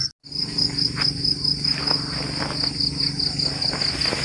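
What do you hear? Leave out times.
Insects chirping in a steady high trill.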